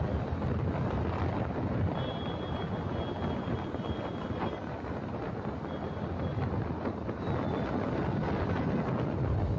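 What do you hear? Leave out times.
Wind buffeting the microphone while riding a motorcycle through city traffic, a steady rush of moving air and road noise that swells and eases.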